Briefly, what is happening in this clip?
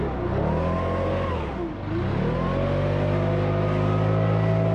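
Stihl BR600 backpack leaf blower's 64.8cc 4-MIX engine running.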